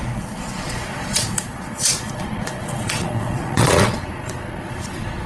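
Scissors snipping 3D foam tape into small pads: a few short sharp snips and clicks, then one louder, longer scraping cut about three and a half seconds in.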